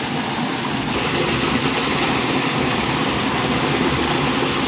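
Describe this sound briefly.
Steady rush of flowing water from a muddy stream running through a dug earth pit.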